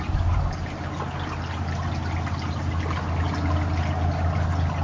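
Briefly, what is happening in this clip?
Tiered garden fountain trickling and splashing steadily, over a low steady hum, with a few brief louder splashes or knocks.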